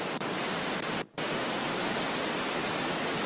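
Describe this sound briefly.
Steady static hiss like white noise.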